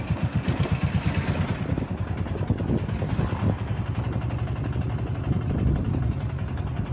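Small vehicle engine running with a fast, even chugging pulse, heard from aboard the vehicle as it drives along. A few brief knocks or rattles come about three and a half seconds in.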